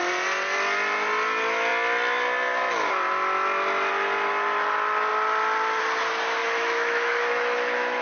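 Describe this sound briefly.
Audi RS5 B8's 4.2-litre V8 through an Armytrix aftermarket exhaust.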